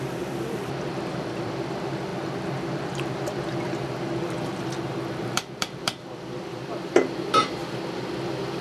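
Liquid being poured in a kitchen over a steady hum, then five sharp clinks of kitchenware between about five and seven seconds in.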